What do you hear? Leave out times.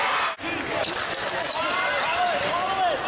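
Basketball game sound in a large arena: a ball bouncing on the hardwood court, sneakers squeaking, and the voices of players and spectators.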